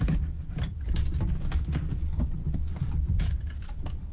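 A knife slitting packing tape on a cardboard box: irregular scrapes and sharp clicks as the blade cuts and the cardboard is handled, over a low steady hum.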